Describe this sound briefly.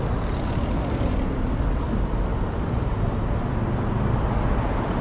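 Street traffic noise: a steady rumble of cars running along the road.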